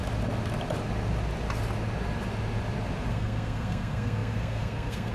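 Steady low background hum, with a few light clicks from the rope and kayak fittings being handled and one sharper tap about a second in.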